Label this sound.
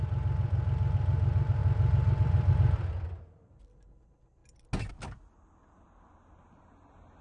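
car engine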